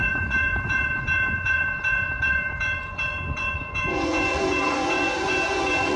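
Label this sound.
crossing bell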